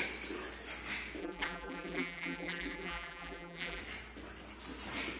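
A pit bull and two smaller dogs play-wrestling on a rug: scuffling paws and bodies, with short whimpering play noises and a sharp knock about three seconds in.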